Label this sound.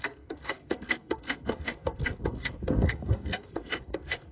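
ratchet wrench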